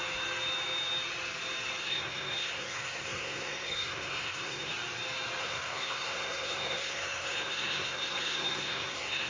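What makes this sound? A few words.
hair dryer brush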